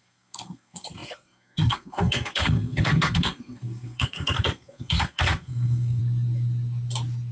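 Irregular run of clicks and clatter lasting a few seconds, then a steady low hum that sets in about five and a half seconds in and fades near the end.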